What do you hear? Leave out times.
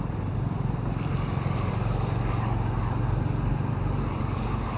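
Seaside road traffic ambience: car engines and passing vehicles as a steady low rumble.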